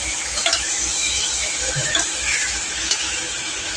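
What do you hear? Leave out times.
Raw chicken pieces frying in hot oil in a stainless steel pot, sizzling steadily, while a metal spoon stirs them and clicks and scrapes against the pot.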